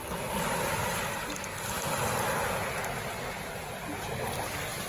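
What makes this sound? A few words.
waves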